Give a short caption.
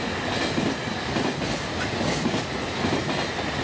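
A long container freight train passing at speed over rail joints: a fast, rhythmic clickety-clack of the wagons' wheels striking the joints, with a steady high tone over it for the first two-thirds.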